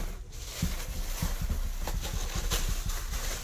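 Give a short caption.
Thin plastic bag crinkling and rustling in quick, irregular crackles as it is pulled over a raw salted picanha and wrapped tight around the meat, over a steady low rumble.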